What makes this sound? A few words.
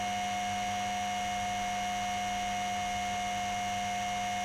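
RC helicopter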